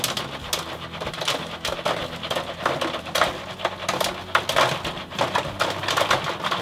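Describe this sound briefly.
Jiffy Pop popcorn popping inside its foil pan as it is shaken over a gas stove burner.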